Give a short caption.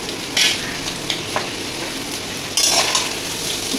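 Noodles and fried vegetables sizzling steadily in a steel wok, with a few short clinks and scrapes of a metal spoon on the pan and bowl.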